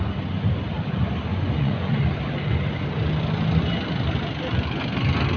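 Street traffic noise at night: a small van's engine running as it drives by, over a steady rumble of road noise and background voices.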